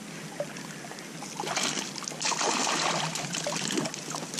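Irregular water splashing starting about two seconds in, after a quiet hiss: a hooked smallmouth bass thrashing at the surface as it is landed.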